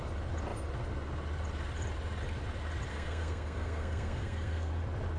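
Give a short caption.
Steady low rumble of a vehicle travelling along a road.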